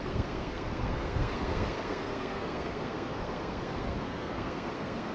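Water rushing steadily through a spillway in a log dam, an even wash of noise.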